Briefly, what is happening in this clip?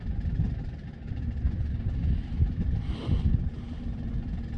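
Sailboat's engine running steadily while motoring, a constant drone, with gusty wind rumbling on the microphone.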